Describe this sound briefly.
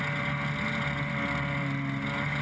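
Stand-up jet ski engine running hard under way, with water rushing past the hull; its drone shifts pitch a few times as the throttle changes.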